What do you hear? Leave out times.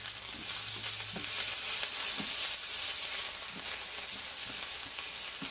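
Chopped vegetables and turkey kielbasa sizzling in hot olive oil in a cast iron pan while being stirred, with small scrapes and knocks of the utensil against the pan.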